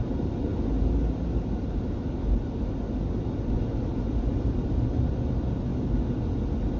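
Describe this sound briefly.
A car driving at a steady speed, heard from inside the cabin: a steady, low road and engine rumble.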